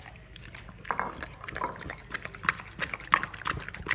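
A black Labrador retriever lapping milky tea from a plate: quick, wet, irregular laps starting about a second in.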